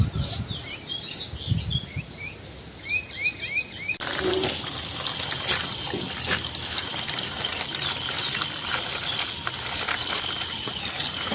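Water pouring and splashing steadily over a large whole fish as it is rinsed by hand. It starts suddenly about three and a half seconds in; before that there are a few quick bird chirps.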